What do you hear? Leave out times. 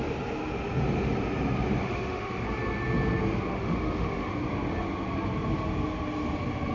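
Seoul Subway Line 2 electric train pulling into a station, its wheels and carriages rumbling past as it slows.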